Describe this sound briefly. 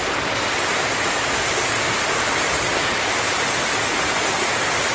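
Spring-fed mountain stream rushing over boulders and a small waterfall.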